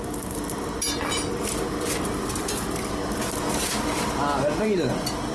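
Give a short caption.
Electric ventilator blowing air into a coal forge fire, a steady hum and rush of air. A few sharp metallic clinks sound over it.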